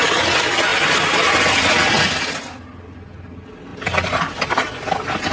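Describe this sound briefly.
Car tyre rolling over a heap of potato chips and crushing them.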